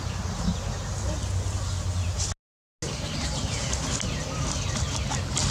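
Steady low outdoor rumble with a few short, sharp clicks in the second half; the sound drops out completely for about half a second just before the middle.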